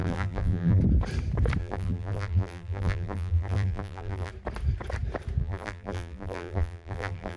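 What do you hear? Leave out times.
Running footsteps on an asphalt road, a quick, steady rhythm of footfalls, over a low rumble of wind and handling noise on the camera's microphone.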